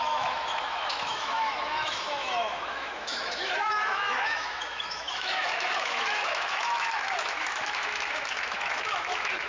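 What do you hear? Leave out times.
Gym sound of a basketball game: a ball bouncing on the hardwood floor, sneakers squeaking and players and spectators shouting.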